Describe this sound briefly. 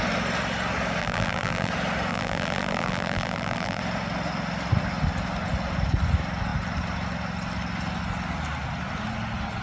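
Live steam model locomotive running on the track.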